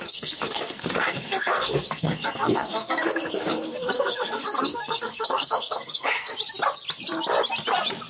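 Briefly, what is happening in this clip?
Chickens clucking while roosters spar, over a fast, steady high chirping.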